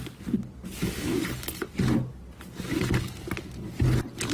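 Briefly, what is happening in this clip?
Hands squeezing, poking and kneading thick slime, making rapid crackling clicks and squelches.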